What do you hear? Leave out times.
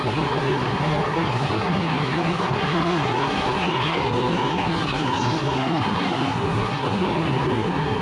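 Trains rolling slowly past on the tracks: a steady low rumble.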